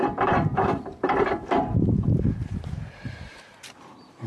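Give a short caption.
A log being rolled by hand on a bandsaw mill's steel bed against roller-topped log stops.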